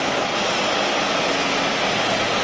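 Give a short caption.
Boeing 737-800's CFM56-7B turbofan engines running at low taxi thrust as the airliner rolls past close by: a steady, loud jet rush.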